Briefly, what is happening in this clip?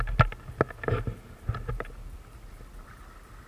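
Tandem plastic sit-on-top kayak being paddled.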